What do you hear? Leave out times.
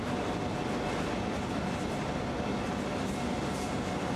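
Steady machinery drone of a powder-coating line and its overhead conveyor.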